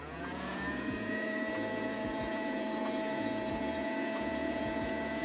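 Clatronic AKS 828 handheld car vacuum cleaner, running on its newly fitted lithium-ion battery, switched on. Its motor spins up with a rising whine over about a second, then runs steadily with a constant whine and rushing air.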